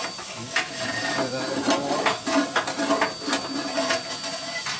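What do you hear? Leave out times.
A vacuum cleaner runs steadily with a metal tube attachment on its hose.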